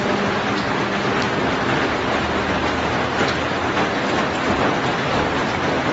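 Steady rain-like hiss, with a few faint light ticks from hands handling copper magnet wire leads and insulating sleeving on an electric motor stator.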